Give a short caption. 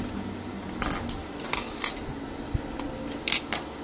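Scattered sharp plastic clicks and knocks as the plastic housing of an HP LaserJet M4555 fuser assembly is handled and fitted together, over a faint low hum.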